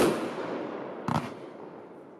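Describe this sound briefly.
Lesli 'The Undertaker' compound firework battery firing.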